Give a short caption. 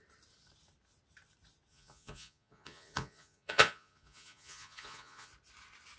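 Black cardstock being handled and pressed into place: faint paper rustling and sliding, with a few sharp taps.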